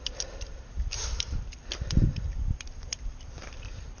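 Squid Industries Triton balisong trainer being flipped by hand: irregular metallic clicks and clacks, a few each second, as the aluminium handles and the steel trainer blade swing around the pivots and strike each other. A low rumble runs underneath.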